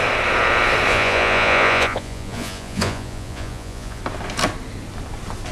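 A steady hiss cuts off suddenly a little under two seconds in, leaving faint clicks and soft rustling as a hand feels among newspapers and kindling stored under a shelf.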